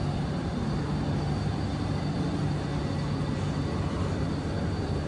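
Dairy milking parlour machinery running: a steady, even mechanical hum and rumble from the milking system, with a faint high whine over it.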